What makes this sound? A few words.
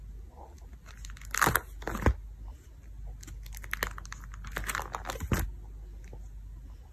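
binder pages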